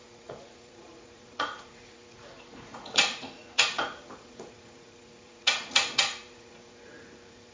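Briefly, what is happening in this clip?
Metal engine parts and hand tools clinking and knocking against the dismantled scooter engine.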